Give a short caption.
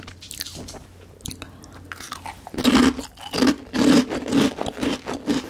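Close-miked crunching and chewing of Meoktaekkang, crisp puffed wheat snack sticks, with many sharp bites.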